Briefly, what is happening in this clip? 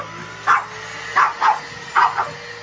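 Small dog barking sharply in short bursts at a cordless stick vacuum.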